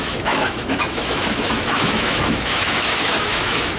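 Plastic wrapping crinkling and the cardboard box rustling as a heavy electric unicycle is hauled up out of it, with strained breaths from the effort. The rustling is loudest in the middle.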